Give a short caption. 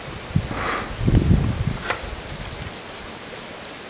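Steady high-pitched insect drone.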